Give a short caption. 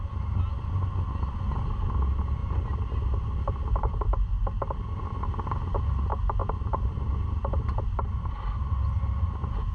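Jet boat running: a steady low rumble under the ride.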